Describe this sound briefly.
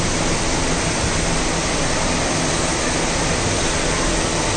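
Steady whoosh of electric fans running, with a low steady hum underneath.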